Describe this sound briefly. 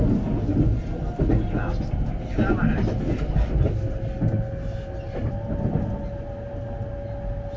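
Running noise of a JR East E257 series electric train heard from inside the passenger cabin.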